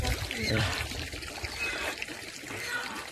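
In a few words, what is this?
voice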